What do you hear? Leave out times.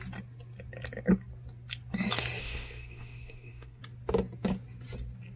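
Someone eating a slice of pizza close to the microphone: scattered mouth clicks and chewing.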